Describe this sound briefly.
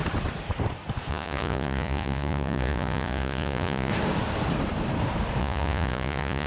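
Onboard sound of an indoor rental go-kart racing at speed: a steady low rumble of the kart running with wind buffeting the microphone.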